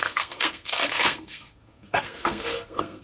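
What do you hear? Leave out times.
Close-up eating sounds: chewing and lip smacking, with crisp crackling and rustling as raw bok choy leaves are pulled apart and bitten.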